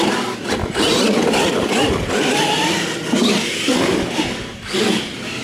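Radio-controlled monster truck driving across a concrete floor, its small electric motor whining as the throttle is worked.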